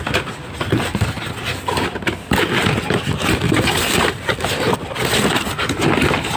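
A white cardboard box being handled and opened by hand: irregular scrapes, taps and rustles of card as a flap is pulled back and the contents are slid out.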